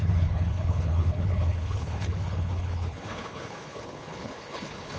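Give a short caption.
Muddy river water rushing and splashing as elephants wade through it, under a steady low rumble like wind on the microphone.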